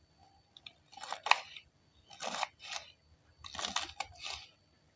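Kitchen knife slicing through a bundle of fresh green beans on a wooden cutting board: a run of short, crisp crunching cuts, beginning about a second in and coming irregularly, roughly every half second.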